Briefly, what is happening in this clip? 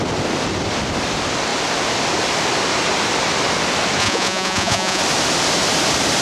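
Strong storm wind rushing through the trees in gusts, with heavy wind buffeting on the microphone.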